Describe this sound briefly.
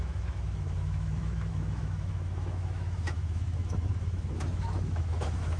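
Willys CJ2A Jeep's four-cylinder flathead engine running at low trail speed, its pitch rising and falling as the throttle changes.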